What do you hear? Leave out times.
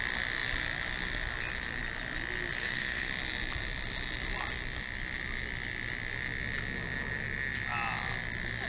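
Steady, unbroken high-pitched chirring of insects in a summer field.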